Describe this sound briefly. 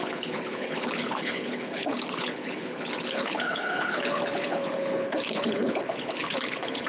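Water pouring and splashing out of a plastic poultry waterer into a water pan, with small knocks and clicks from handling.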